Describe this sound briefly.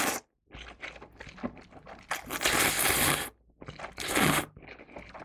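Slurping and chewing of springy ramen noodles.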